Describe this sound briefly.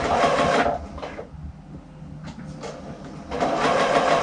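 Electric domestic sewing machine stitching a seam at a fast, even rate, in several runs separated by short pauses.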